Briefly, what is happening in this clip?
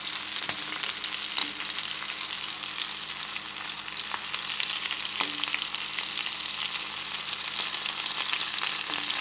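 Chicken pieces shallow-frying in hot oil in a pan, a steady sizzle.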